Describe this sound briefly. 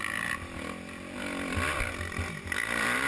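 Motocross bike engine, heard from a helmet-mounted camera, revving up and down over and over as the rider opens and closes the throttle and shifts through the gears while riding the dirt track.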